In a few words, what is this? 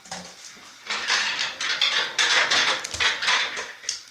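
packaging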